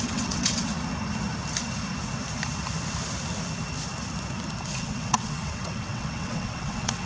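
Outdoor ambience: a steady low rumble with a faint, steady high whine. Scattered small dry crackles and clicks sound through it, the sharpest about five seconds in.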